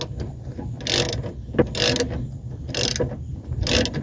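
Socket ratchet being swung back and forth, its pawl clicking in a short rush on each stroke, about once a second, as it backs out a 17 mm brake caliper bracket bolt.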